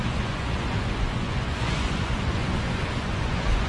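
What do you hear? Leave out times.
Ocean waves breaking and washing against the rock cliff below, with steady wind rumble on the microphone.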